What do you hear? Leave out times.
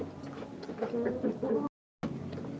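Domestic hens clucking softly.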